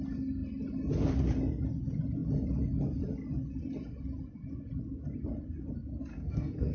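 Steady low engine and road rumble inside the cab of a vehicle driving at speed on a concrete highway, with a short hiss about a second in.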